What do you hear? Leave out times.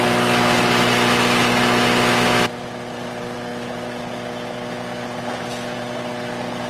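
Supari (areca nut husk) grinder machine running, a steady hum under a loud rushing grind.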